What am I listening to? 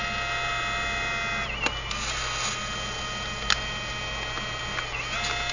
Sound effects > Objects / House appliances
COMCam-Blue Snowball Microphone Fuji Instax Mini 9 Camera, Shutter, Take Picture, Dispense Nicholas Judy TDC
A Fuji Instax Mini 9 camera shuttering, taking and dispensing a picture.
Blue-Snowball, camera, shutter, Blue-brand, take, dispense, fuji-insatx-mini-9, picture